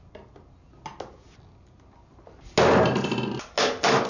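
Screwdriver prying at the seam of the black plastic base of a magnetic levitation globe, with a few light clicks and scrapes. About two and a half seconds in comes loud cracking and snapping of plastic as the housing is pulled apart, with more cracks just after.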